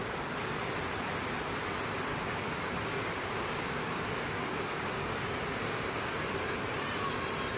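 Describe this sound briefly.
Heavy rain falling steadily: a continuous, even rush of water noise.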